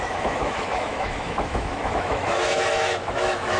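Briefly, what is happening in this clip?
Passenger coaches rolling past close by, their wheels clattering over the rail joints.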